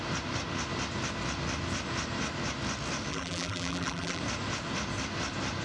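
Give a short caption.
Pulling tractor's engine running loud and steady with a fast, even pulse while it tows a weight-transfer sled.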